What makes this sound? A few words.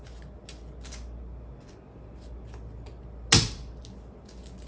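knife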